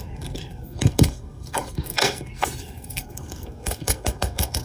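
Sharp clicking and crackling of a 3D-printed plastic model being handled in the fingers. A few separate clicks come first, then about four seconds in a fast run of clicks at about seven a second.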